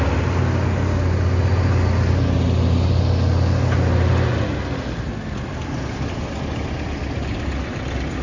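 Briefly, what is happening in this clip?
Belarus 80.1 tractor's four-cylinder diesel engine working under load as it pulls a heavily loaded sugarcane trolley, a steady deep engine note.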